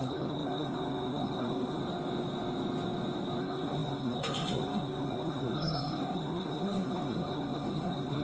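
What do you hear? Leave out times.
Kintetsu electric train idling.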